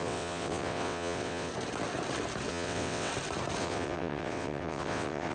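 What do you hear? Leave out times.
Many fireworks and firecrackers going off at once: a dense, continuous barrage of bangs and crackles.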